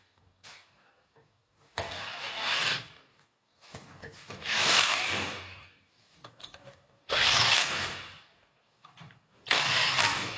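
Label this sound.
power tool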